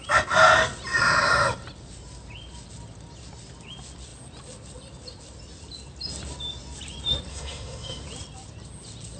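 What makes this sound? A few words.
rooster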